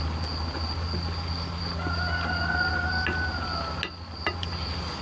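A rooster crowing once, a single long call about two seconds in that falls away at the end, over a steady high insect trill. Two sharp clicks come near the end.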